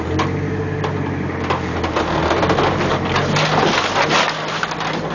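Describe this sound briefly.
A vehicle driving over a rough track.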